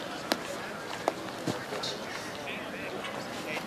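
Standing broad jump: a soft thump of feet landing on artificial turf about one and a half seconds in, with a few faint knocks before it, over faint background chatter of a crowd of players.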